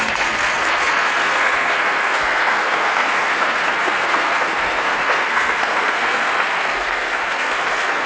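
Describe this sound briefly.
A large theatre audience applauding, a standing ovation that starts abruptly and holds steady and dense throughout.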